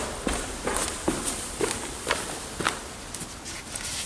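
Footsteps on a hard floor at a walking pace, about seven steps, over a low steady rumble.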